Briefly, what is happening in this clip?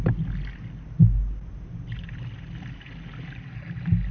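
Kayak paddle blade slapping and splashing on the water during low-brace strokes, with water sloshing around the hull and a steady low rumble.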